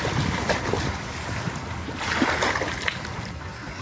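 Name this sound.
wind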